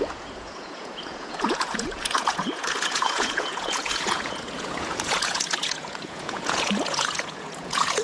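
A small hooked fish splashing at the surface of a shallow river as it is reeled in and taken by hand, with irregular splashes and drips over the flowing water.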